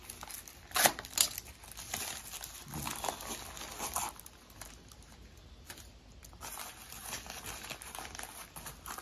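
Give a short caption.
Plastic packaging bags crinkling and rustling in bursts as they are opened and handled.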